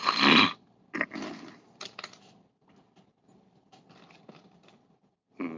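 A loud burst of breath noise right at the start, then a weaker one, followed by scattered light clicks and rustles from hands handling fishing line and leader hardware. A short voiced hum comes near the end.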